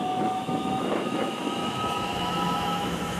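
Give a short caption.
Bombardier Talent 2 (DB class 442) electric multiple unit pulling out and passing close by. Its traction motors whine in several tones that slowly rise in pitch as it gathers speed.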